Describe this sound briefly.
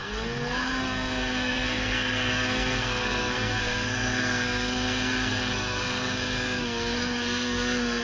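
Ski-Doo snowmobile engine running under throttle.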